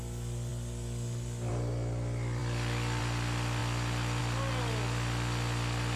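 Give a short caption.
Craftsman 30-gallon oil-free air compressor running with a steady hum inside a foam-lined plywood soundproofing box.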